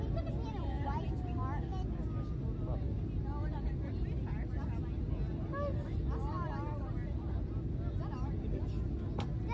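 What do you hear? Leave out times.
Airliner cabin noise during descent on approach: a loud, steady low rumble of the jet engines and airflow with a constant hum, heard from a window seat. Faint, indistinct voices sit underneath.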